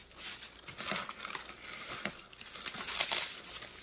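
Plastic wrap crinkling and rustling as it is pulled off a leather tote bag's handles, with irregular crackles that come louder about a second in and again near the end.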